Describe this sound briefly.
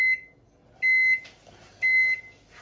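Sunbeam countertop microwave oven running with a steady hum and a few sharp clicks.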